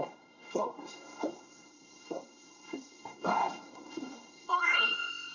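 Raw pork loin handled and cut on a wooden cutting board: soft, irregular thumps and squishes of the meat and knife. About five seconds in, a sudden bright ringing of several pitches, the loudest sound, rings on and fades.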